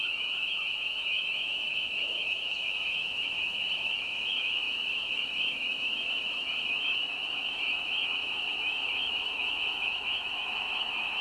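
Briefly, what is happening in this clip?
Dense chorus of spring peepers at a wetland: many high, short rising peeps overlapping into one continuous, steady wall of sound.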